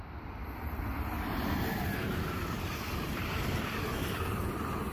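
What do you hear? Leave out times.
Amtrak electric passenger train passing at speed.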